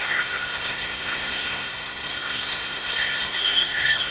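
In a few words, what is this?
circular saw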